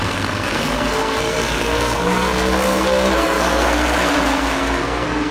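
Drag-racing V8 engine launching with a loud blast, then its note climbing in pitch in steps as it accelerates through the gears down the strip, easing off near the end.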